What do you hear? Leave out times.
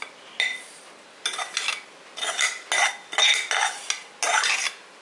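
A steel spoon scraping and knocking against a stainless steel pan, with short metallic rings, as roasted sesame seeds and grated coconut are emptied out of it into a glass bowl.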